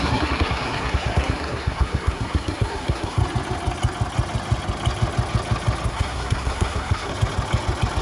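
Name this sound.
motorcycle engine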